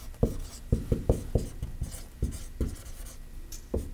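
A marker writing on a board: a quick, irregular series of short strokes.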